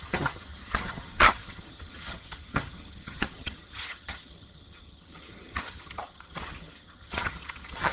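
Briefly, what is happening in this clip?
Footsteps on rock and gritty dirt.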